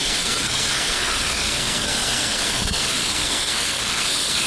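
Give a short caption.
A high-pressure water hose nozzle sprays a yellowtail fillet on a cutting board, rinsing off the blood: a loud, steady hiss of spray.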